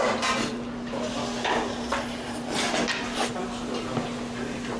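Spoon clinking and scraping against bowls at the table, several sharp clinks spread through, over a steady low hum.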